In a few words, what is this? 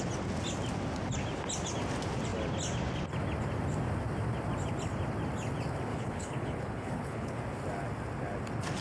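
surf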